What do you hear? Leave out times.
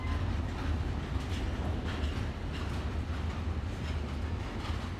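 Long freight train of tank wagons rolling past at steady speed. Its wheels clatter over the rail joints, a steady low rumble with many sharp clicks.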